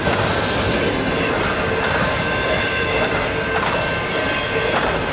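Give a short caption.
CN freight train's cars rolling steadily past, wheels clicking over the rail joints in a continuous clickety-clack with a thin, steady high ring underneath.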